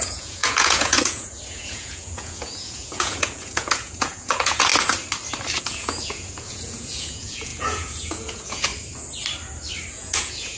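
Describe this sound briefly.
Irregular sharp clicks and crackles of handling noise.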